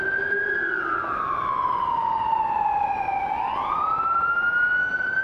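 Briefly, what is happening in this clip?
Emergency vehicle siren in city street traffic.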